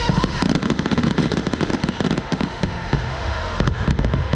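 Fireworks display going off: aerial shells and rockets bursting in a rapid, dense string of bangs, thickening about half a second in.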